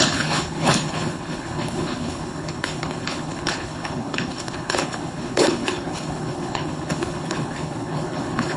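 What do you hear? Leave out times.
Scattered clicks and knocks from hands handling an Arai full-face motorcycle helmet, fingers working at the visor mechanism, which won't release.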